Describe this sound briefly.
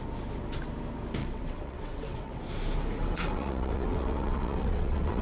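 Inside a MAN NG 323 articulated city bus: its six-cylinder diesel engine runs low while clicks and knocks rattle in the cabin.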